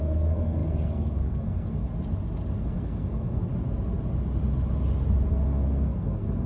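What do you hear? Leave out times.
Car driving on city streets.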